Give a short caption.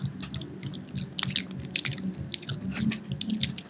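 Pekingese dog chewing a rawhide treat.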